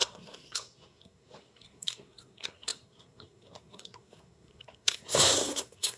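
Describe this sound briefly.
Close-miked eating sounds.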